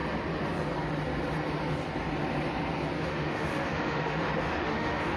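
A steady rushing noise with a low hum underneath.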